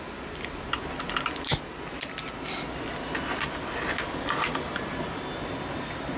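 A brass alcohol stove is lit with a long-nosed lighter: a series of light clicks and knocks over a few seconds, the sharpest about one and a half seconds in. From about two and a half seconds in, the stove's alcohol flame burns with a steady soft rush.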